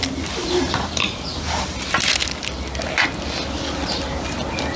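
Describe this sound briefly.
A table knife scrapes and taps as butter is spread over halved bread on a parchment-lined metal baking tray, with a handful of sharp knocks. Birds call in the background.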